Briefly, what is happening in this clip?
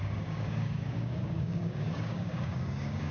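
Several demolition derby compact cars' engines running and revving hard as the cars drive and ram each other on a muddy dirt track, with crowd voices shouting over the engine noise.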